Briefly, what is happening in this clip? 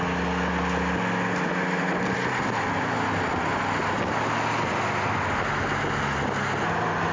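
Toyota GR Corolla's 1.6-litre turbocharged three-cylinder engine pulling at steady revs, its note rising slowly, over a steady rush of tyre and wind noise.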